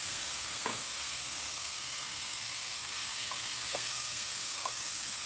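Pork ribs sizzling in hot garlic oil in a frying pan, a steady loud hiss, while a spatula stirs them, with a few light knocks of the spatula on the pan.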